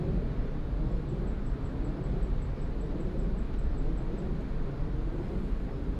Zhunan Township, Miaoli County - Wind Turbines
wind, forest, Wind Turbines, Binaural recordings, Sony PCM D100+ Soundman OKM II